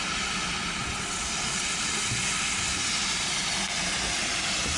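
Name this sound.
steam locomotive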